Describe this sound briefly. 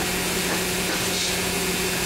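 Steady low hum and hiss of an old VHS recording.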